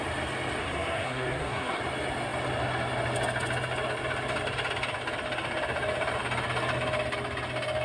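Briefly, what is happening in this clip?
New Holland 8060 combine harvester running at work while harvesting rice.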